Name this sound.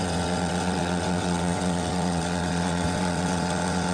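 electric motor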